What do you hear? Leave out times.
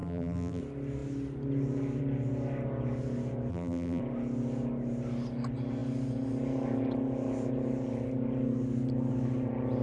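An engine running steadily, a low hum whose pitch drifts slightly up and down.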